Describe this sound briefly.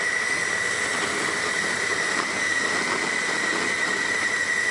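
Electric blender whipping thick honey. A few short knocks come first.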